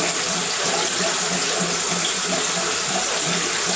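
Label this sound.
aquarium water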